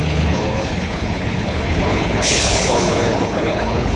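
A steady low engine rumble, with a sudden hiss starting about two and a half seconds in and lasting over a second.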